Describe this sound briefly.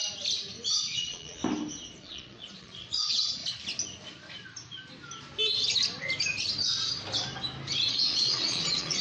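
A colony of lovebirds chattering: shrill, rapid chirps and squeaks from many birds at once, coming in bursts one after another.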